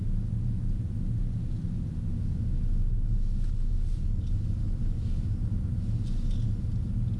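Steady low rumble of a Porsche Cayenne on the move: road and engine noise heard from inside the cabin.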